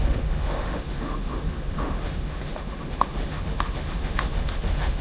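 A spoon stirring gravy as it thickens in a cast iron pot, knocking lightly against the pot's sides in scattered taps, over a low steady rumble.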